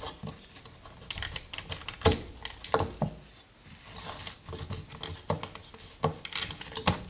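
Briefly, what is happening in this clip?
Handling noise from a cordless drill being taken apart by gloved hands: irregular clicks, scrapes and small knocks of plastic and metal parts as the switch wiring is worked loose and the motor is pulled from the gearbox.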